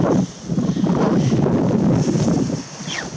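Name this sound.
wind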